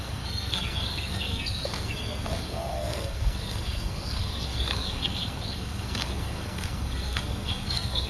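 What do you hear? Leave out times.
Small birds singing.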